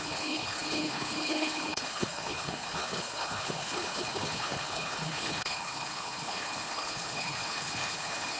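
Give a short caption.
Moulinex electric hand mixer running steadily, its beaters whipping eggs and icing sugar until pale and fluffy.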